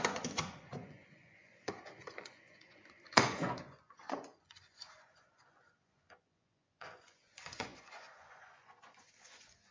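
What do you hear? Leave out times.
Plastic clicks, knocks and rattles as the hinged dust-compartment lid and housing of an Electrolux PowerForce canister vacuum cleaner are opened and handled.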